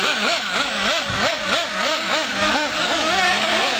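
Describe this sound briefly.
Nitro-powered 1/8-scale RC short course trucks (Team Associated SC8s) racing, their small glow-fuel engines whining high and revving up and down constantly as they accelerate and back off around the track. Several trucks are heard at once, their pitches overlapping.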